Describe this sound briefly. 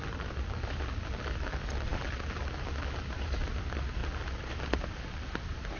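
Rain falling steadily on hard surfaces, a continuous hiss with a low rumble under it and a few scattered sharp drop ticks.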